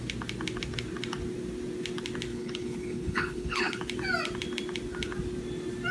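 Irregular clicking of remote-control buttons being pressed, several quick clicks in clusters. A few short squeaky chirps come about three to four seconds in, over a steady low hum.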